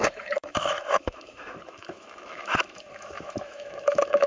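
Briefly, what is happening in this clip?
Underwater sound through an action camera's waterproof housing: a steady muffled hum of the sea.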